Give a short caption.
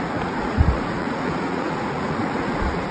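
Shallow rocky river rushing steadily over stones.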